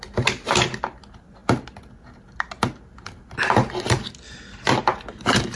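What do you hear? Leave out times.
Handling noise from plastic handheld walkie-talkies: irregular clicks and knocks as a programming cable's plug is worked at a radio's side jack and the radios are moved and set down on the desk.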